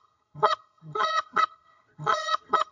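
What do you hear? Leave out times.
Geese honking.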